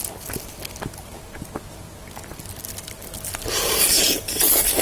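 Biting into a piece of sauced Korean fried chicken (yangnyeom): loud crisp crunches of the coating start a little under four seconds in. Before that there are only faint clicks of the food being handled.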